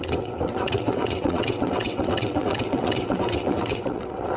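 Electric sewing machine stitching a quilted upholstery seat cover: the motor hums steadily under a fast, even needle clatter of about five stitches a second.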